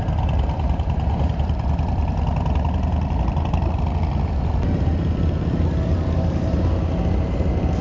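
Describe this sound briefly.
Harley-Davidson Softail Standard's Milwaukee-Eight V-twin running steadily at low speed as the bike rides off in a column of motorcycles.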